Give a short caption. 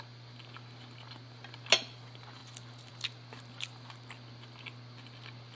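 A person eating close to the microphone: scattered crisp crunches as she bites a fried egg roll, with quieter chewing between them. A steady low hum runs underneath.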